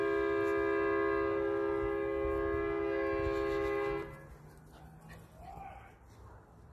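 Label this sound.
vehicle horn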